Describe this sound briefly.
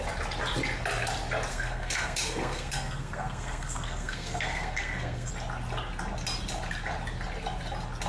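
German Shepherd puppy lapping water from a stainless steel bowl.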